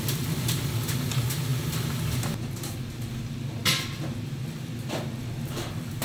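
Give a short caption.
Hot oil bubbling in a cauldron deep fryer over a steady low rumble.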